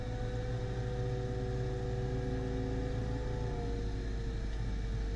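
Caterpillar 914G wheel loader's diesel engine running steadily, heard from inside the cab: a deep drone with a steady whine over it that sags slightly about four seconds in. The loader is creeping along with a heaped bucket of snow.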